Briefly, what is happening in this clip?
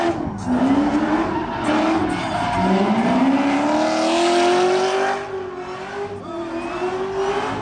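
Cadillac CTS-V coupe's supercharged V8 revving hard while the car does donuts: the engine note climbs and drops back over and over, with the rear tyres squealing as they spin and smoke on the asphalt.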